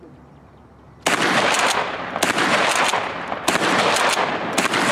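Mossberg 500 12-gauge pump-action shotgun firing slugs: four loud shots about a second apart, the first a little over a second in, with echo filling the gaps between them.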